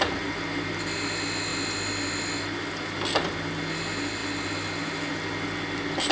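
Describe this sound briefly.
Jones and Shipman 540 surface grinder running with coolant flowing.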